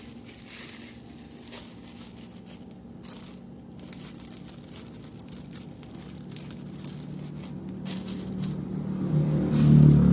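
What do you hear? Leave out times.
Plastic detergent sachets crinkling and rustling as they are handled and packed upright into a plastic organizer tray, with many small clicks and crackles.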